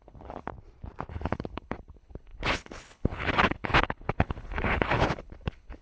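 Close, scratchy rustling and scraping with many small clicks as a white mother cat and her nursing kittens move against fur and a blanket. The rustling comes in several longer bursts from about two and a half seconds in, while the mother grooms the kittens.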